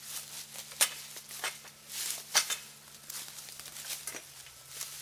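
Sharp snaps, cracks and knocks, with rustling of brush and dry leaves, as a honeysuckle bush is levered out of the ground with a Shrub Buster lever tool and worked back and forth to break its roots free. The loudest sharp cracks come about a second in and again about two and a half seconds in.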